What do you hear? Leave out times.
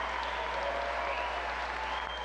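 A large audience applauding and cheering.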